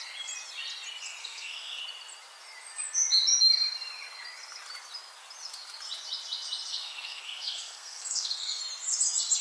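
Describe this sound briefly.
Birds chirping and twittering, several small birds calling quickly over one another in high chirps and short whistles.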